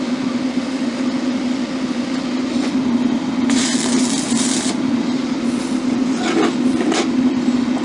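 Stick-welding arc tacking steel plates with thin 2.5 mm rutile-cellulose electrodes: a short burst of arc crackle about three and a half seconds in and another starting at the very end, over a steady hum. A single sharp click, the loudest sound, comes about a second before the end.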